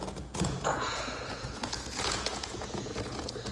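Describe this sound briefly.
A cardboard shipping box being pulled open by hand after its tape has been slit with a knife: irregular knocks, taps and scrapes of the cardboard flaps, with rustling of packing paper.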